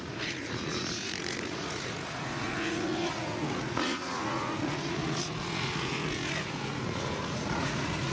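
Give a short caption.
Several motocross dirt bikes riding a track, their engines revving up and down through corners and jumps. The engines overlap, each one's pitch rising and falling again and again.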